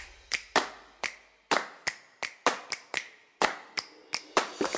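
Intro sting made of sharp percussive hits, about eighteen in an uneven, quick rhythm, each dying away briefly. The hits stop a little after four and a half seconds in.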